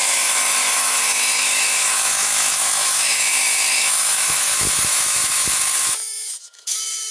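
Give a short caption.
Electric SDS rotary hammer with a chisel bit hammering on a corroded, seized Subaru rear wheel bearing hub.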